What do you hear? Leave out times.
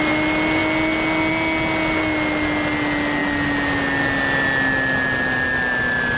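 Electric motor and propeller of a HobbyKing Sky Eye RC plane in flight, heard from on board. It drones steadily.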